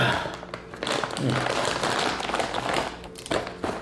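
Foil chip bag of Doritos being pulled open and crinkled, with chips rattling inside and a sharp click about three seconds in.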